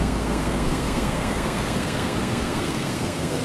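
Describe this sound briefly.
Strong wind and breaking ocean waves in heavy weather around a sailboat, heard as a steady rushing noise.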